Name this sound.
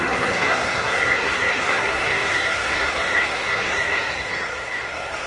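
train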